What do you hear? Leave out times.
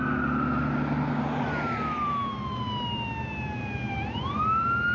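Emergency vehicle sirens wailing, rising and falling over and over.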